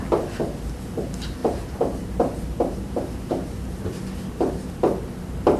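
Handwriting with a pen: about a dozen short, irregular taps and strokes as the words are written out, over a low steady hum.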